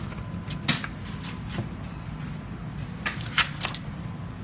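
Banknotes being handled at a counter: light paper rustles and a quick cluster of sharp clicks about three and a half seconds in, over a steady low room hum.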